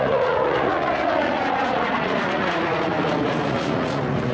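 Dassault Rafale fighter jet flying past with its twin turbofan engines running loud, a tone in the noise sweeping steadily downward in pitch as it goes by.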